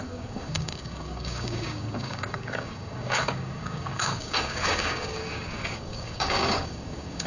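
Small metal clinks and scrapes of a tool and loose nuts as a training wheel is unbolted from a child's bicycle, with one sharp, louder clink about four seconds in.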